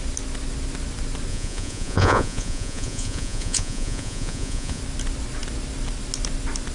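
Small plastic toy-kit pieces clicking faintly as they are handled and fitted together, with one louder knock about two seconds in.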